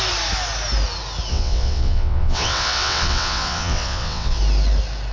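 Cordless drill-driver backing out the screws that hold an induction cooker's circuit board: two runs, each starting with a rising whine, with a short pause about two seconds in.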